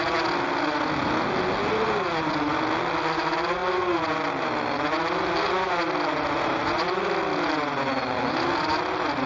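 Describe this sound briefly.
Tilt FPV racing drone's motors and propellers whining, heard from its onboard camera.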